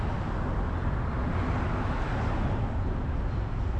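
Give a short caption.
Steady rumble of road and tyre noise from a car driving in slow city traffic.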